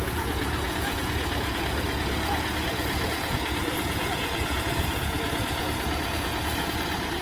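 Vintage Massey Ferguson tractor engine running at a steady idle.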